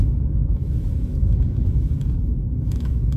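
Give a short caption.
Low steady rumble inside the cabin of a moving Hyundai Grand i10.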